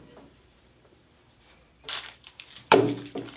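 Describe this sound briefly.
Hand screwdriver turning screws into a metal drive cage.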